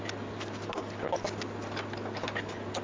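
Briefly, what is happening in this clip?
Scattered light clicks and taps of a hex key and the change gears being handled while a mini lathe's gear train is reassembled.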